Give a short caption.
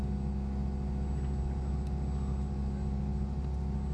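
Steady low drone of an MD-90's rear-mounted IAE V2500 turbofan running at idle, heard inside the cabin beside the engine, with several steady hum tones.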